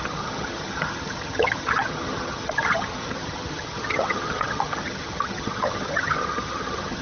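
Shallow lake water splashing and trickling in small, irregular bursts around a carp being released and swimming away, over a steady hiss.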